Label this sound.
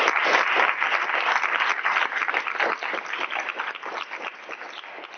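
audience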